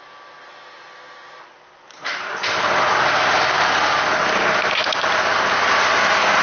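A QJ Motor LTR 150 scooter's 150 cc engine starting about two seconds in, catching quickly and then idling steadily. A few brief clicks sound over the idle about five seconds in.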